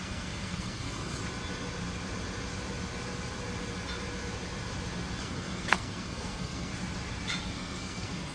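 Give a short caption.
Steady low background hum of a workshop.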